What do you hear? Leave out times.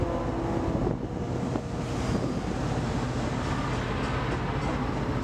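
Metra bilevel passenger cars rolling past close by.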